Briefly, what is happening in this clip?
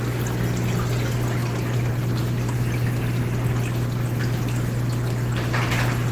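Water trickling and splashing down a rock waterfall into a reef aquarium, with a few small drips, over a steady low hum.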